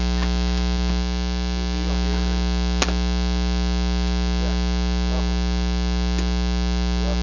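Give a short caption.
Steady 60 Hz mains hum, induced into the camera's audio because the camera was powered from its AC adapter while recording: a ground-loop fault in the recording. A few sharp clicks sound over it.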